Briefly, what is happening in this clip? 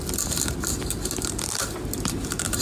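Close handling noise: jacket fabric rustling and irregular clicks and scrapes as the camera is touched and adjusted.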